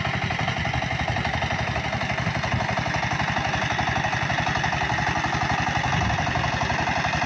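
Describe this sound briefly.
Single-cylinder diesel engine of a two-wheel walking tractor (power tiller) running steadily under load as its rotary tiller churns soil.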